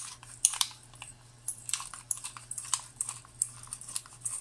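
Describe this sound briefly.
Metal kitchen utensils clicking and clinking over a bowl: a garlic press being worked.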